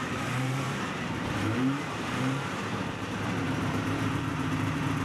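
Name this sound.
snowmobile engine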